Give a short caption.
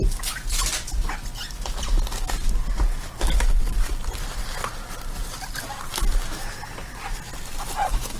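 Paper packaging rustling and crinkling as gloved hands pull it open and slide out a coin holder, with irregular light clicks and taps.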